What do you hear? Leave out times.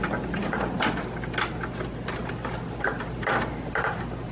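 Computer power and data cables being handled and plugged in by hand: irregular light clicks, taps and rustles of plastic connectors and cable sheathing against the metal case, over a faint steady low hum.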